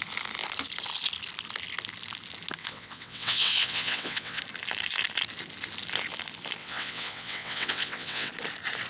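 Soy-sauce-marinated raw crab body squeezed in gloved hands: wet squelching and crackling of shell and meat, with many sharp clicks.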